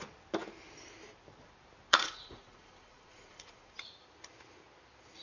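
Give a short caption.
Scattered light clicks and knocks of small parts and tools being handled on a workbench.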